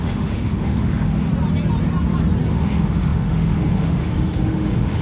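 Busy outdoor market ambience: a steady low rumble under faint chatter from the crowd. A voice comes in near the end.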